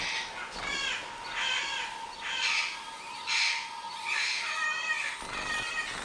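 Eclectus parrots squawking: a run of harsh, crow-like calls, one or two a second, with a steady tone underneath.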